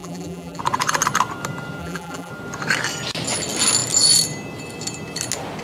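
Small metal screws and pins clicking and clinking against a metal propeller flange as they are handled and fitted by hand. There are two clusters of light clicks, about half a second in and again around two and a half to four and a half seconds in, with short high metallic rings among them.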